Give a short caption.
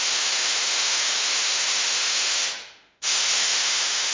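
A loud, steady hiss.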